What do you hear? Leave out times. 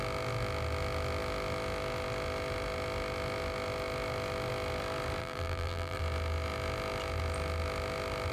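Aquarium air pump humming steadily through airline tubing, a constant electric buzz of several steady tones.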